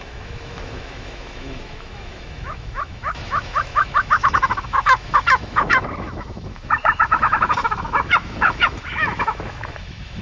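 Tibetan snowcock calling: a run of quickly repeated notes starting about two and a half seconds in, a brief break, then a second, denser run that ends near the close, over a low rumble of wind on the microphone.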